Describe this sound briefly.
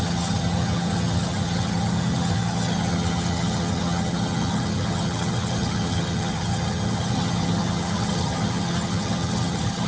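Loader-mounted Contant snowblower running under load as it eats into a snowbank, a steady engine drone with the blower's hum.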